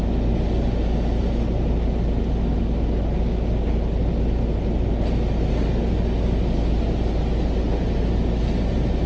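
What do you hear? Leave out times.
Interior of a city bus, probably a double-decker.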